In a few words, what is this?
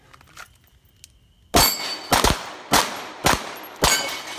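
pistol gunshots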